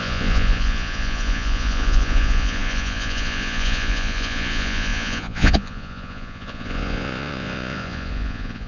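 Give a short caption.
Dirt bike engine running while riding off-road, with heavy low wind rumble on the microphone.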